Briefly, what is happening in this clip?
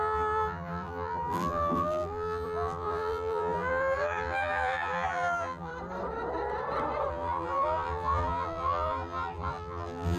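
A flock of brown laying hens clucking and squawking, with many overlapping rising and falling calls.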